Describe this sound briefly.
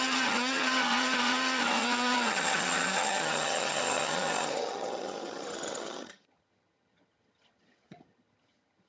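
Husqvarna two-stroke chainsaw running and bucking a log, its engine pitch sagging and recovering as the chain cuts, in two stretches of cutting with a short lull between.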